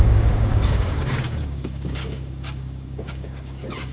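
Chevrolet TrailBlazer SUV towing a small cabin trailer over rough grass, its engine rumble easing off about a second in as it slows to a stop, with scattered clicks and creaks from the trailer and hitch.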